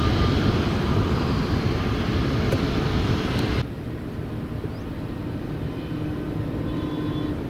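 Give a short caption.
Airbus A321neo jet engines running at low taxi power, heard from a distance as a steady rumble and hiss with a faint whine.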